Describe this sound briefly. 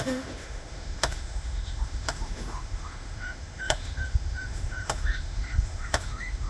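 Outdoor field ambience: a low wind rumble on the microphone.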